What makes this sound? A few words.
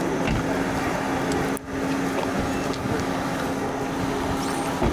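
car engine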